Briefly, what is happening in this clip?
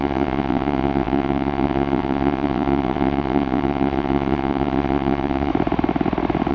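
Compressor running with a steady, unchanging drone.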